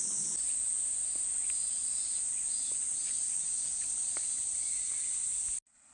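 Steady high-pitched shrilling of a summer insect chorus, with a few faint clicks. It cuts off abruptly about five and a half seconds in, leaving only a much fainter hiss.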